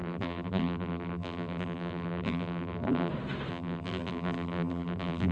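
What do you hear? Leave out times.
Craft tools being picked up and set down on a tabletop: a handful of short knocks and taps.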